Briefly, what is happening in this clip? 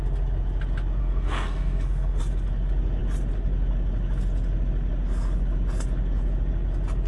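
Semi truck's diesel engine idling, heard inside the cab as a steady low rumble.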